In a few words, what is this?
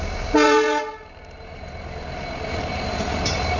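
diesel locomotive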